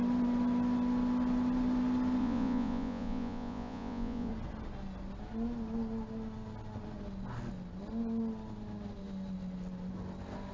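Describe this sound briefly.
Peugeot 205 GTi race car's four-cylinder engine heard from inside the stripped cabin, running hard at high revs. The note climbs slowly and drops in steps several times, wavers and falls as the car slows for a bend.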